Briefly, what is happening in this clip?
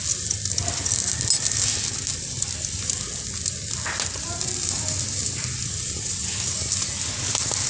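Chicken pieces sizzling on a wire grill rack over an open fire, a steady hiss with scattered sharp crackles and pops.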